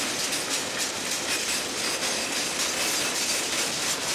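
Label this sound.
steam train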